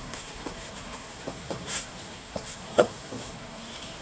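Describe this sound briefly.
Charcoal being drawn across paper in short, faint scratchy strokes.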